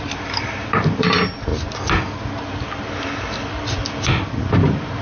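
Metal spoon scraping and clicking against a horned turban (sazae) shell as the meat is pried out. There are several sharp, irregular clicks and knocks, the loudest around four seconds in.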